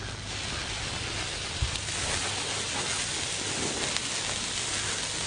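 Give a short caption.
A giant freshwater prawn sizzling in coconut oil on a hot flat iron pan: a steady frying hiss.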